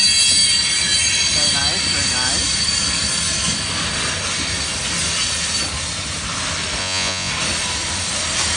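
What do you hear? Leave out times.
Freight train cars rolling past on the rails with a steady rumble.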